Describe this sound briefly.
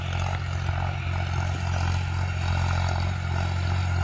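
John Deere 5105 tractor's three-cylinder diesel engine running steadily under load as it pulls a disc harrow through tilled soil, growing louder as it comes closer.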